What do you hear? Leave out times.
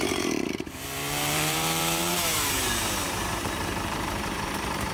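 Chainsaw revved hard in about four bursts, its pitch sagging between them as the throttle is eased, while cutting tree branches.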